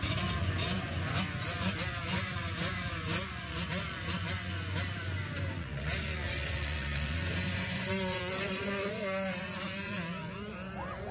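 Dirt bike engines revving, the throttle blipped in quick rising sweeps about twice a second, then settling into a steadier engine note near the end.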